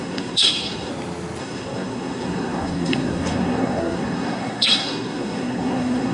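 A steady low mechanical hum, with two short sharp clicks, one about half a second in and one about four and a half seconds in.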